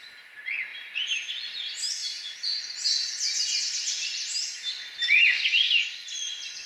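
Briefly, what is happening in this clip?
Songbirds singing.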